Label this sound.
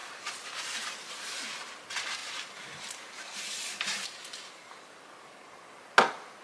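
spray cleaning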